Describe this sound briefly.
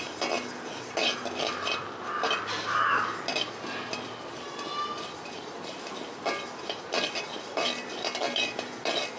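A metal spatula stirs and scrapes mustard seeds around a dry metal kadai, making irregular clinks and ticks. The seeds are being dry-roasted until they pop.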